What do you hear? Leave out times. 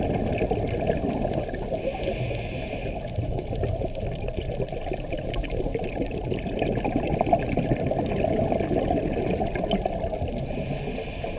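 Muffled underwater sound of a scuba diver's regulator, heard through the camera's waterproof housing: a steady bubbling and gurgling of exhaled air.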